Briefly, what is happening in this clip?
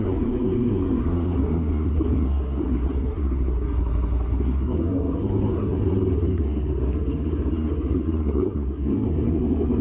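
2023 Aprilia RSV4 Factory's V4 engine running steadily at low revs while the bike is ridden slowly, its pitch rising and falling gently with the throttle.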